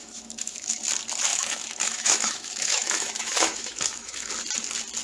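Clear plastic bag of small diamond-painting drill packets crinkling and rustling in the hands as it is turned over, with dense, irregular crackles throughout.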